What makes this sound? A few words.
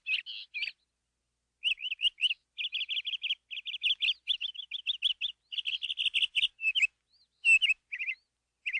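birds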